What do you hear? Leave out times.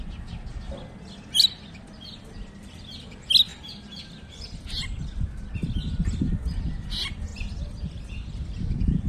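Caged songbird calling.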